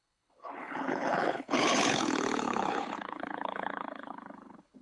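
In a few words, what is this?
big cat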